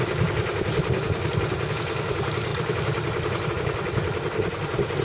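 A sailboat's auxiliary engine running steadily as the boat motors along.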